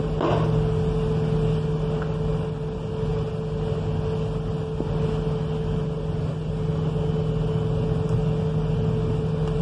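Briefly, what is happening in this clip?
Steady low electrical hum.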